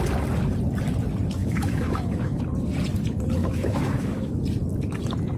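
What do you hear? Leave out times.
Water splashing and trickling around a small rowed boat, over a steady low rumble.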